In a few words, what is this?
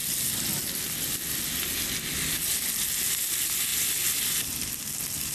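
frying pan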